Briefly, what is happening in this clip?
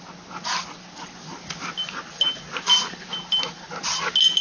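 A dog panting close by, with scattered light clicks and rustles of small gear being handled on a pickup's tailgate and a short high peep that repeats now and then.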